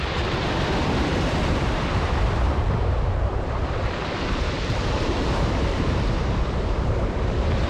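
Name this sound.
ocean waves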